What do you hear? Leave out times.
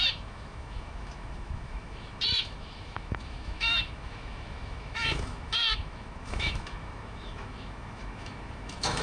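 Zebra finches calling: about ten short, nasal, honking calls spaced irregularly, with a few soft rustles of feathers or nest material.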